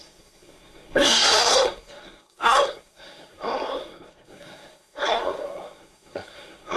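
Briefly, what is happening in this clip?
A weightlifter breathing hard between reps of a heavy barbell back squat: about six forceful breaths.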